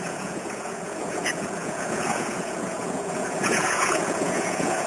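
Skateboard wheels rolling on a concrete floor: a steady rumble that grows gradually louder, with a few light clicks along the way.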